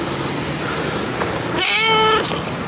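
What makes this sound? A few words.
cat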